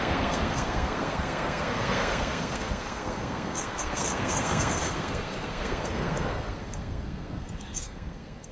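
Surf washing on the beach and wind buffeting the microphone, a steady rushing noise, with clusters of light ticks about halfway through and again near the end, and a brief bump just before the end.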